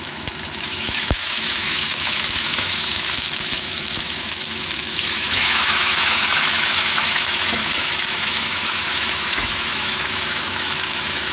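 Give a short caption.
Garlic and onions sizzling in hot oil in a stainless steel pot.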